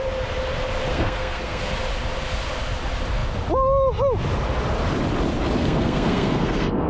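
Water rushing and wind on the microphone as a rider slides head-first on a mat down a mat racing water slide. The rider gives one long held whoop at the start and two short whoops about halfway through.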